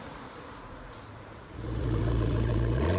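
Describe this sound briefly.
Cars accelerating away one after another, engines revving up and dropping back through gear changes.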